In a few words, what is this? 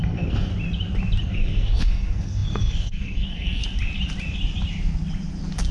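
bird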